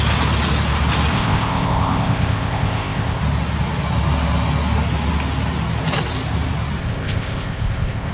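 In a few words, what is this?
engine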